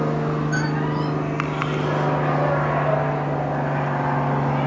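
A steady low mechanical hum at one unchanging pitch, with a fainter higher overtone above it.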